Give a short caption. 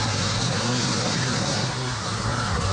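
Onboard sound of a turbo-diesel racing truck under hard acceleration, engine running loud and steady at high revs with wind and road noise over it.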